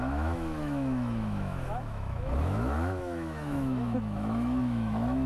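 Yamaha R15M's 155 cc single-cylinder engine revved on the throttle while the bike stands still. Two revs rise and fall, then the engine holds at a wavering mid speed for the last couple of seconds.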